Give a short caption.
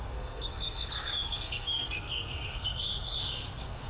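Small songbirds singing repeated quick chirping phrases.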